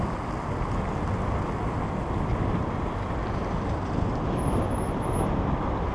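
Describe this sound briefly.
Steady rushing of wind on the microphone and road noise while riding a bicycle fast along a road lined with jammed traffic.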